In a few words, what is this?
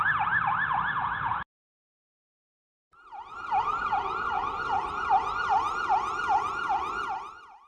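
siren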